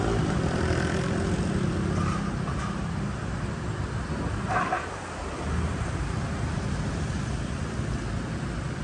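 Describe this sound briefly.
Road traffic at a junction: a steady low rumble of motorbike and car engines.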